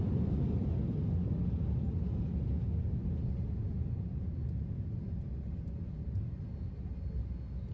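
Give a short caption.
Boeing 787-9 cabin noise during the landing roll: a steady, loud low rumble from the wheels and engines that gradually eases as the aircraft slows.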